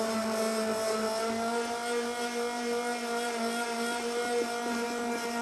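Handheld SAYESO immersion blender motor running steadily as it mixes a thick conditioner cream in a plastic bucket, its whine shifting slightly in pitch about one and a half seconds in, with a few light clicks. The cream is so thick that the blender is hard to run in it.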